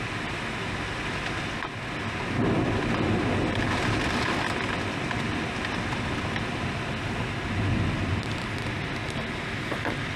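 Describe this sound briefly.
Thunderstorm.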